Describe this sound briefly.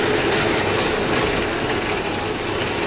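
Model Terrier tank locomotive and coal trucks running on the layout's track, a faint steady rattle with scattered light clicks of wheels over rail joints.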